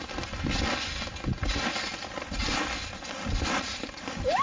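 Hail pelting a trampoline's mat with a steady patter, broken by the irregular thuds of bare feet bouncing on it. A short rising squeal comes near the end.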